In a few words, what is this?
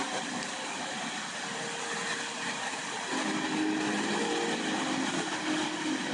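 firework fountain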